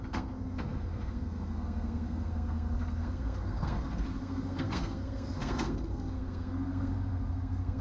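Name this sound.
excavator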